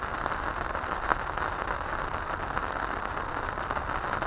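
Steady hiss of light rain falling, with scattered faint crackles.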